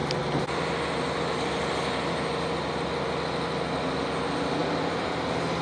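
Diesel local train of KiHa 40 and KiHa 150 railcars heard from inside the cabin as it pulls away from a station: a steady diesel engine hum under even running noise. There is a short break about half a second in.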